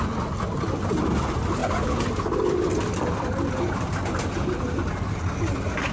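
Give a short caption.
Domestic pigeons cooing in low-pitched calls.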